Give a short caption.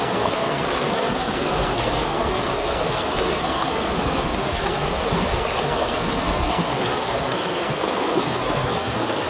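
Near quiet with a few faint high squeaks.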